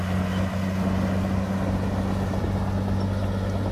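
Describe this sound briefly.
Diesel engine of heavy earthmoving machinery running steadily with a deep drone.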